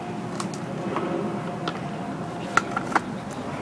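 Light, sharp clicks and taps of a chainsaw's metal parts being handled as it is put back together: a handful of scattered clicks, the loudest two close together near the end.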